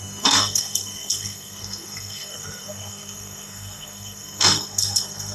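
Steel cookware clattering as chopped turnips and greens go from a steel bowl into an aluminium pressure cooker: two sharp knocks about four seconds apart, each followed by a few lighter clinks, over a faint steady hiss.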